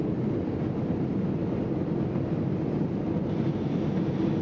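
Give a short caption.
Steady cabin noise of an Airbus A320 taxiing on the ground: the engines running at low power, with the low rumble of the airframe rolling along, heard from inside the cabin at a window seat.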